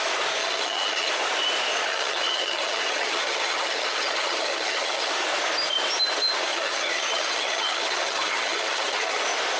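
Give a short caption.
Small forest stream rushing steadily over rocks, thin-sounding with its low end filtered out.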